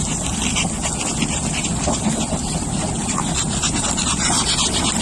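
Pomeranian dogs panting, a run of short repeated breaths that grows busier near the end.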